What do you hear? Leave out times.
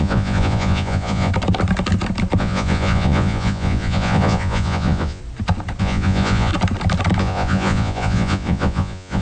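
Continuous typing on a Ducky x Thinkway Tauche.T tenkeyless mechanical keyboard with stock, unlubricated Cherry MX Silent Red linear switches, the keystrokes quiet and clean.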